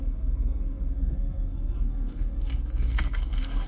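A peel-off face mask being pulled away from the skin, with faint crackling and tearing from about halfway through, over a steady low rumble.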